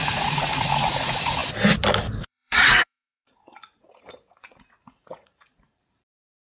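Fizzy soda poured from a plastic bottle into a glass, a steady splashing fizz that stops about two seconds in. A short loud burst follows, then faint small sipping and swallowing sounds.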